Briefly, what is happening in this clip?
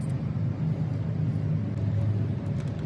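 A steady, low mechanical drone of a motor running. A few light metallic clicks from hand tools on the engine block sound over it.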